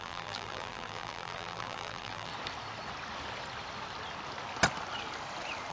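Creek water running steadily, with a single sharp click about four and a half seconds in.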